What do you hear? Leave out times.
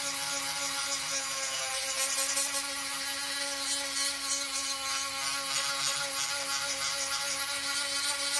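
Handheld rotary grinding tool running with a steady motor whine.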